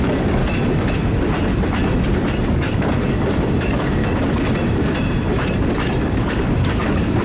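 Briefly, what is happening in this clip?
Freight cars rolling past close by, steel wheels clicking over rail joints in a continuous clatter.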